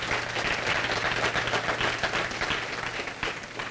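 Audience applauding: a dense patter of many hands clapping that thins and fades near the end.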